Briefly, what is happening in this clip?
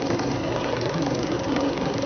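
Steady background hum with a constant low tone and no other events.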